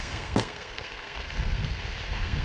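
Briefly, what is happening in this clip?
Daytime aerial firework shells bursting in the sky, with sharp bangs in three clusters.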